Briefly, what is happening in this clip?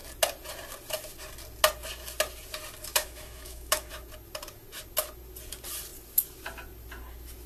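A knife cutting around a cardboard paper-towel tube to shorten it.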